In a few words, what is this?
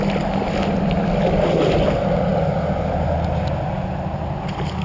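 water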